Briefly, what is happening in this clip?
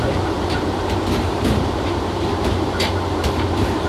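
Tobu 6050 series electric railcar running at speed, heard from the driver's cab.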